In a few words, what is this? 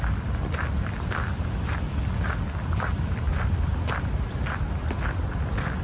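footsteps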